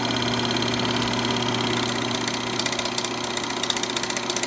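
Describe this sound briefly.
Film projector running.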